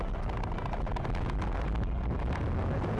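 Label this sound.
aircraft engine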